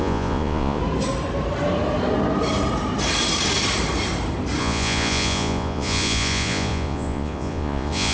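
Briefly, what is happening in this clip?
Sydney Trains double-deck electric train pulling out of an underground platform. Its motors whine, rising in pitch as it picks up speed.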